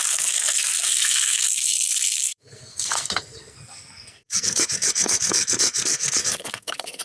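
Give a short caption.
Water splashing and pouring as cut papaya pieces are rinsed in a plastic bowl.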